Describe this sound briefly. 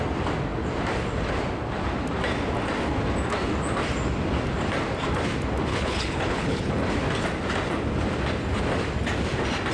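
New York City Subway train running along an elevated station platform: a steady, loud rumble of wheels and motors, with a constant patter of clicks from the wheels over the rail joints.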